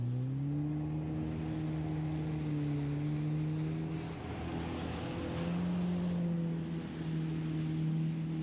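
Yamaha FX HO WaveRunner jet ski's engine rising in pitch as it accelerates, then running steadily at speed with a hiss of spray from the hull. The engine note eases briefly about halfway through and climbs back.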